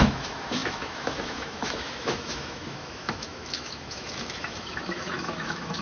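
A knock just after the start, then milk poured from a plastic gallon jug into a stainless-steel sink: faint, irregular splashing and dripping.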